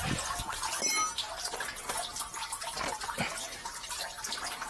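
Water dripping and trickling, with a single ringing metallic clink about a second in.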